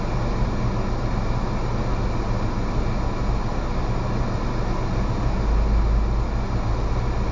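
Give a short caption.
Steady low drone of a car driving.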